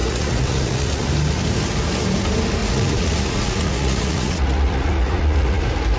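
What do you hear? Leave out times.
Kitchen cooking noise around a frying pan on a gas hob.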